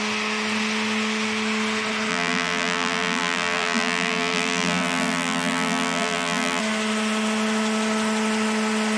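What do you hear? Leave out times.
Corded random-orbit sander running with a steady, loud hum as it sands a metal belt-grinder platen.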